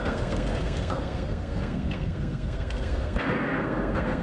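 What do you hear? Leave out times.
Wind rumbling on the microphone over the running engines of M3 amphibious bridging vehicles working on the river, with a few faint knocks.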